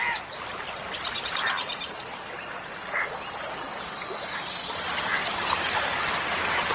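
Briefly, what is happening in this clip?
Wild birds calling.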